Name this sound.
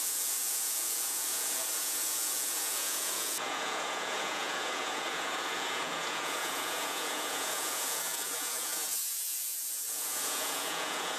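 gas torch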